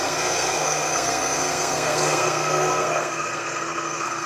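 Vertical milling machine running and taking a light cut across a rough cast iron angle plate casting. The low hum of the cut drops away a little over three seconds in, as the cutter clears the face, while the machine keeps running.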